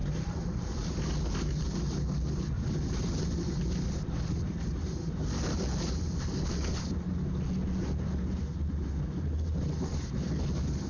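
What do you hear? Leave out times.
Tram running along the street, heard from inside the car: a steady low rumble and hum from the motors and wheels, with scattered small rattles and clicks.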